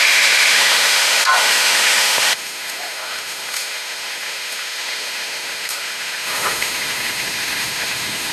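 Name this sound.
frying food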